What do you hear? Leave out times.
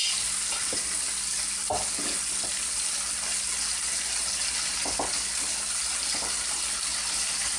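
Beef short ribs sizzling steadily in a frying pan, with a few light clinks of a spoon stirring beef base into water in a glass measuring cup.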